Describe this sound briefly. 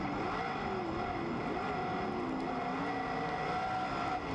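Sprint car engine heard on board, running at a slow steady pace under a yellow-flag caution.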